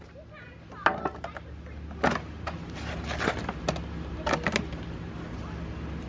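Several sharp knocks and clanks about a second apart as old metal edging and loose brick are worked free, over a low rumble that slowly grows louder.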